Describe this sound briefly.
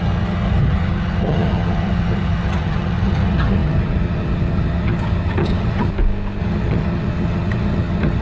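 Steady electrical hum throughout, with a few light knocks and clinks as the wire-hung axles are handled in a plastic bucket of acid.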